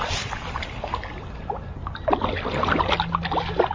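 A hooked trout thrashing at the surface of a creek: a run of short, irregular splashes and slaps of water, over a steady low rumble.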